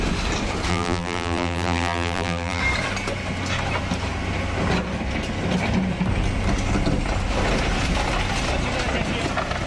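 Hydraulic excavator's diesel engine running steadily under load as its bucket tears into a brick house, with continual crunching and clattering of breaking masonry, timber and metal roofing.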